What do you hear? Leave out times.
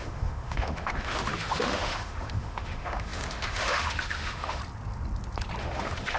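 Sprint canoe (C1) paddle strokes.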